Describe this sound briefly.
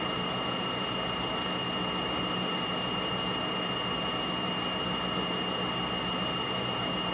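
Metal lathe running at a steady speed, a constant mechanical whine with a clear high tone that does not change.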